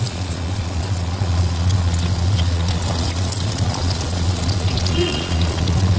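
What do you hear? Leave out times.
Cabbage pakoras in besan batter sizzling and crackling steadily as they deep-fry in hot oil in a clay pot.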